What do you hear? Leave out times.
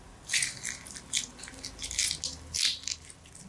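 A plastic bag of pink slime being squeezed and emptied into a glass dish of liquid slime.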